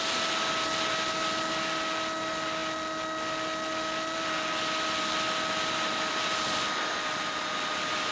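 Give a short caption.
Hymax 2700kv brushless inrunner motor spinning a 6x4 APC propeller, a steady whine, heard from the onboard camera with wind rushing past it in flight.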